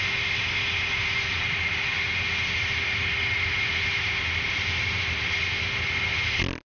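Jet airliner engines running steadily: a broad rush with a high whine over it, cutting off abruptly near the end.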